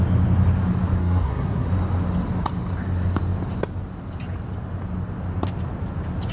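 Tennis rally on a hard court: a tennis ball being struck by rackets and bouncing, heard as a handful of sharp, separate pops a second or so apart, under a steady low rumble.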